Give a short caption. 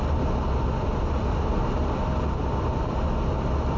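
Steady drone of a single-engine light aircraft's piston engine and propeller in cruise, heard inside the cabin.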